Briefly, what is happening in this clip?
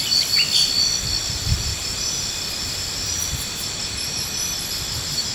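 Insects calling.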